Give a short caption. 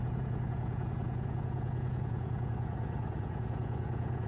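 Yamaha Road Star motorcycle's V-twin engine running steadily at an even speed, with a constant low, pulsing note and no revving.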